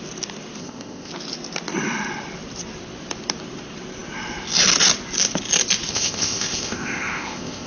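Masking tape being pulled off its roll and pressed along a car body edge, with plastic masking sheet crinkling; two louder ripping pulls of tape come about four and a half seconds in and near the end.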